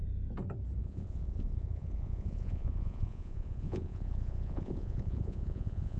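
Steady low drone of the charter boat's engine, with wind rushing over the microphone. Two short clicks, about half a second in and about four seconds in, while a rockfish is being handled.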